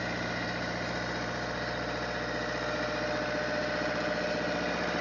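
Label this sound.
diesel generator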